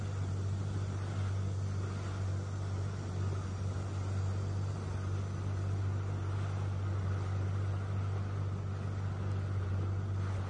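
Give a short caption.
Fast-flowing floodwater rushing.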